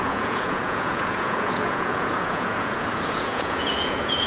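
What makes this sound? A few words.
outdoor ambience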